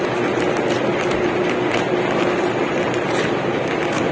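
Plastic courier mailer being cut with scissors and pulled open by hand, giving faint scattered crinkles and snips over a steady background hiss and low hum.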